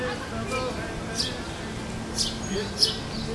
Pedestrian Mall, Iowa City
acoustic, guitar, talking, birds, birdsong
IA, USA, 18 July, ~22:00